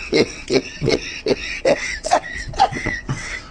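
Rhythmic mouth-made beats, about three a second, over a steady high whine.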